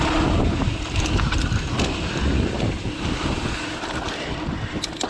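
Mountain bike riding down a dirt singletrack: wind buffeting the microphone over the rumble of the tyres, with the bike rattling over bumps and a few sharp clicks near the end.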